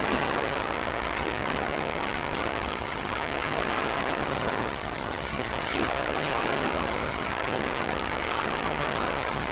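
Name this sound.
waves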